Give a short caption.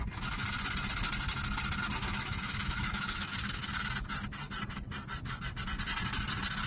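Felt-tip marker scratching back and forth across paper as an area is coloured in. The strokes run almost without a break, with short pauses where the pen lifts.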